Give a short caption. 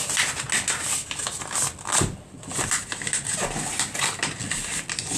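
A paper airplane being folded and creased by hand: irregular rustling and crinkling of paper, with a few sharp taps and scrapes as the fold is pressed flat against the desk.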